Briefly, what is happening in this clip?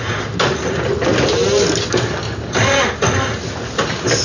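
Electric reach truck working with its mast raised in a warehouse aisle.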